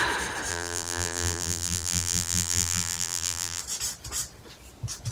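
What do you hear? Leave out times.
Promarker alcohol marker's nib rubbing back and forth on drawing paper in repeated colouring strokes, with a few brief pauses.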